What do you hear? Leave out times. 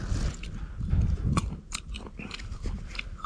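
Pocket knife cutting into a firm green guava: a run of short, crisp cracks and scrapes, with a few dull low thumps.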